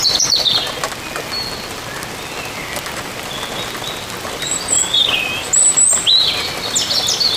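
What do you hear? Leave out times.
Songbirds chirping and singing.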